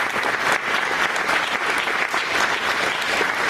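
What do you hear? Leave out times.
Audience applauding, sustained even clapping from a roomful of people.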